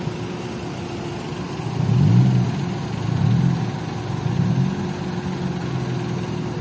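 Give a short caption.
Mobile crane's diesel engine running steadily at low revs.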